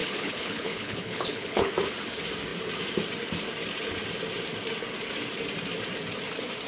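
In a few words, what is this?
almonds pouring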